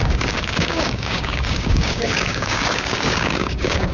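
Old newspaper packing crinkling and rustling as it is handled and pulled away from a wrapped object, with many small sharp crackles.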